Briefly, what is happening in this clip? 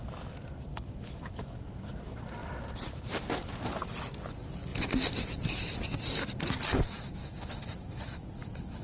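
A climber moving over rock: scuffs and scrapes of boots and hands on the stone, in several bursts.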